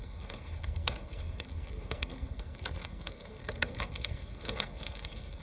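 Dried red chillies being broken up by hand against an upright metal blade, making faint, irregular dry crackles and clicks, with loose seeds tapping onto a metal tray. A loud low hum starts just before the end.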